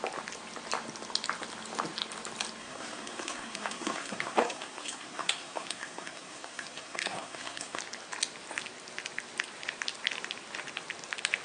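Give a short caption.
Corgi puppy lapping and eating soft mushy food from a ceramic bowl: a steady run of small, irregular licking and smacking clicks.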